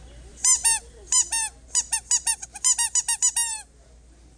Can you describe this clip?
Sound effects > Objects / House appliances
Squishing dog toy.